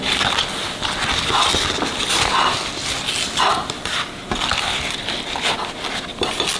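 Fresh banana leaf crinkling and rustling in a series of irregular crackles as hands fold it around a mound of rice.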